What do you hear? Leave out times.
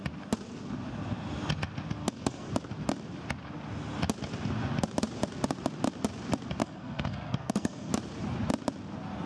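Aerial firework shells bursting in a dense finale barrage.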